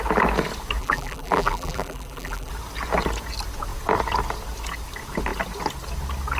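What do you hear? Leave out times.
Kayak paddling: paddle blades dipping and splashing at an irregular pace, with water dripping and lapping against the hull over a low steady rumble.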